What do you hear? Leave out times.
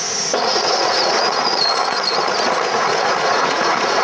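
Gauge 1 live-steam model steam locomotive running on its track, making a fast rattling beat of exhaust and wheel clatter over a steady steam hiss.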